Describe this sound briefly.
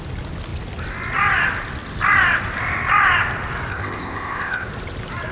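A crow cawing.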